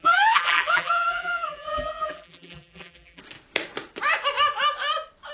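A woman's high-pitched, wordless cry that rises and then slowly falls, followed after a pause by a quick run of short, high vocal pulses.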